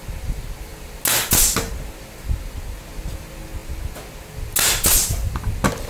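Pneumatic brad nailer firing brads into a pinewood frame corner: four sharp shots in two quick pairs, each with a short hiss of exhaust air. Two lighter knocks follow near the end.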